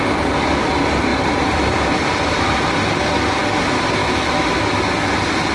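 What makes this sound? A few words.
turboprop engine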